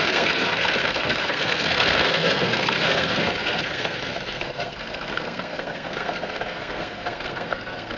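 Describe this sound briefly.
Two-horse carriage pulling away.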